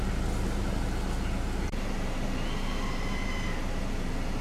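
Steady low hum of an idling vehicle engine, with a single click about two seconds in.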